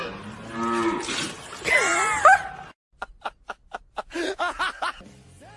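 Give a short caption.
A calf at a bucket mooing in drawn-out calls.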